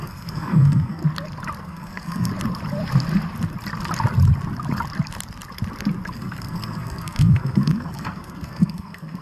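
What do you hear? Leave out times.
Water ambience heard underwater.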